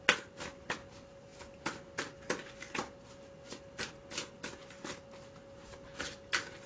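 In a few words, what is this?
playing cards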